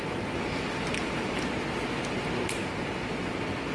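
Steady fan-like room noise, with a few faint clicks as the rubber dam sheet and its metal frame are handled on a dental phantom head.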